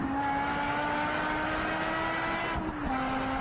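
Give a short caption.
A car engine revs hard.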